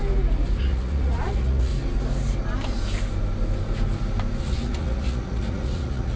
audresseles, kleiner supermarkt
mittags im kleinen supermarkt des ortes, diverse stimmen, das brummen der kühlanlage, das klingeln der kasse
fieldrecordings international:
social ambiences, topographic fieldrecordings
marktplatz, supermarkt